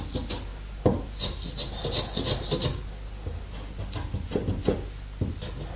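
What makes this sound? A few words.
hand plane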